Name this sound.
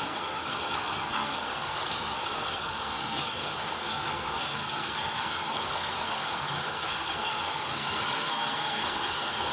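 storm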